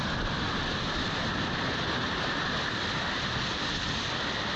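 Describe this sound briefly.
Rushing whitewater of a Colorado River rapid, heard up close from a kayak, with water and wind buffeting the microphone.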